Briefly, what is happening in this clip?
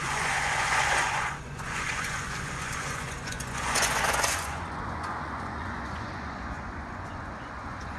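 Concrete mixer truck engine running steadily while wet concrete is discharged down its chute.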